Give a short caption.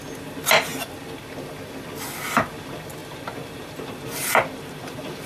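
Kitchen knife slicing radishes on a wooden cutting board: sharp knocks of the blade meeting the board, about seventeen cuts in irregular runs with short pauses between them.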